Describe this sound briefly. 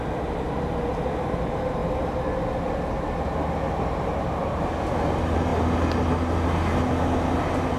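Running sound heard inside a Sotetsu 10000 series electric train with Mitsubishi IGBT-VVVF inverters.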